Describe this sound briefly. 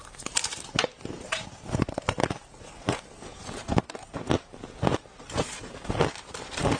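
Crushed ice being chewed close to the microphone.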